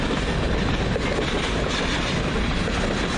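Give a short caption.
Freight cars of a mixed freight train (tank cars, boxcars, covered hoppers) rolling past steadily: the continuous noise of steel wheels running on the rails.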